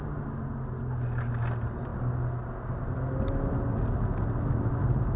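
Car engine and road noise heard from inside the cabin on a circuit lap. The engine note sinks slightly at first, then the sound grows louder through the second half as the car drives on out of a bend.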